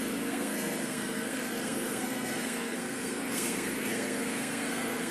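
Steady mechanical drone: an even hum with a background hiss, holding level without a break.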